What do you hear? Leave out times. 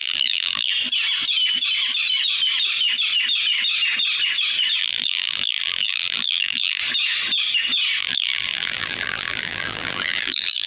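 Barred rail calling.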